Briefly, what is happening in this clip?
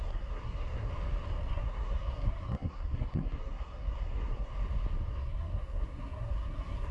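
Wind rushing over the microphone of a gravel bike ridden fast, a heavy low rumble with a steady hum running through it.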